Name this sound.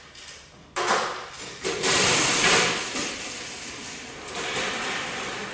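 conveyor line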